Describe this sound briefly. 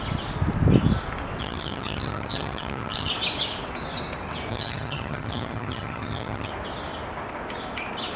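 Small songbirds chirping.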